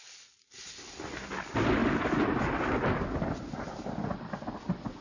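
Plastic packaging and bubble wrap crinkling and rustling as items are handled in a cardboard box. It starts faint about a second in, then turns very loud from about two seconds in, a dense crackle of small clicks.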